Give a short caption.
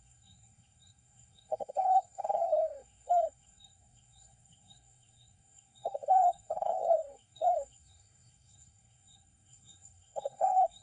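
Spotted dove cooing.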